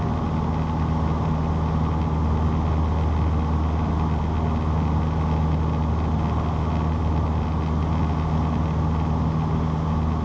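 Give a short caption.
Cessna 152's four-cylinder Lycoming O-235 engine and propeller running steadily under power in flight, heard from inside the cockpit as a constant low hum.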